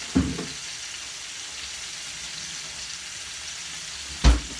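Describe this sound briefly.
Chopped onion, garlic, cilantro and peppers sizzling in hot oil in a small frying pan, a steady frying hiss. A few sharp knocks sound over it.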